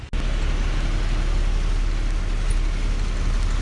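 Bus engine running with a loud, steady low rumble, heard from inside the bus. It cuts in abruptly about a third of a second in, after a moment of near silence.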